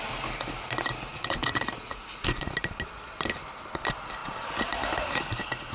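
A series of irregular sharp clicks and light knocks close to the microphone, some ringing briefly, over faint steady cab noise.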